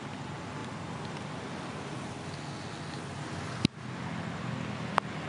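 Steady outdoor background rumble and hiss, broken by two sharp clicks about a second and a half apart, the first a little under four seconds in.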